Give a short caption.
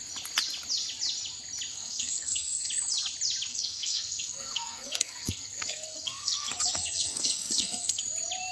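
A steady high-pitched insect chorus from the forest, with birds giving scattered short chirps and whistles over it and a few brief rustles.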